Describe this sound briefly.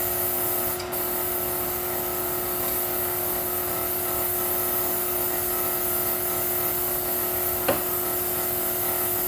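Aerosol baking-release spray hissing almost without a break as a bundt pan is coated, with two short pauses, over the steady hum of a stand mixer beating batter.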